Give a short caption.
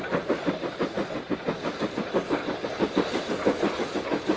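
Single-chimney BR Standard Class 9F 2-10-0 steam locomotive working a goods train up the bank, its chimney exhaust beating at a quick, even rhythm.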